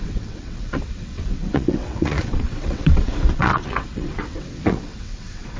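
Irregular knocks and thumps of someone working on a sailboat's deck, handling fenders and their lines, over a low rumble of wind on the microphone.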